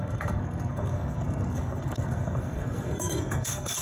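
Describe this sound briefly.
Steady low rumble and hiss of a stainless pot of broth boiling on an electric stovetop.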